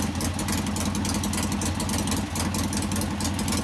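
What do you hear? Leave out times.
Rebuilt 883 cc air-cooled V-twin of a 1961 Harley-Davidson XLCH Ironhead Sportster idling with a steady, even exhaust beat.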